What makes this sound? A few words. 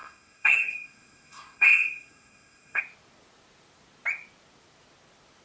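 parrot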